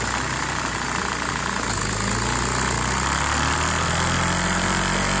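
A Lego vacuum engine running on suction from a vacuum cleaner, with the cleaner's steady hiss behind it; the engine's note shifts about one and a half seconds in.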